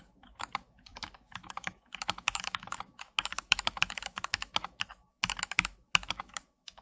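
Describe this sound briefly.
Typing on an Epomaker GK96S mechanical keyboard with lubed Gateron Yellow linear switches and YMDK 9009 retro keycaps: fast runs of keystrokes broken by short pauses.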